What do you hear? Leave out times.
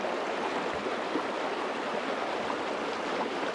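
Shallow stream water rushing and rippling past close by, a steady, continuous wash.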